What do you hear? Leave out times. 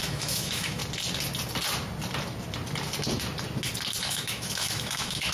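Irregular crinkling and crackling of a foil protein-bar wrapper being handled, with a bite of the almond-and-honey bar being chewed.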